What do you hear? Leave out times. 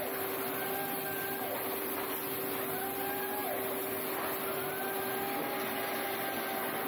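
Electric woodworking machines (sanders and a drill press) running steadily, with a constant hum and motor tones that dip and recover again and again as the wood is pressed into them.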